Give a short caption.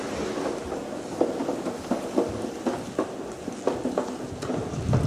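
A net bundle of wooden picture frames being dragged over a hard floor, scraping and clattering with many irregular knocks.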